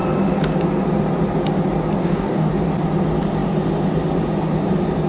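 Jet airliner's engines and rolling noise heard inside the passenger cabin as the plane moves along the ground: a steady hum with an even rushing noise.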